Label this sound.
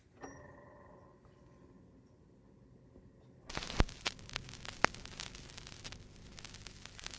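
record player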